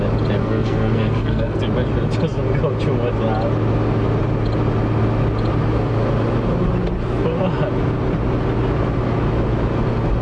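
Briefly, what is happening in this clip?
Car engine and road noise heard from inside the cabin while driving, a steady low hum whose pitch shifts now and then with engine speed.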